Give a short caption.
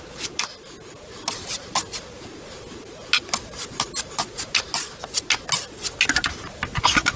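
Sandpaper rubbed by hand over a drywall patch on a ceiling: irregular runs of scratchy strokes and sharp clicks, with short pauses between them.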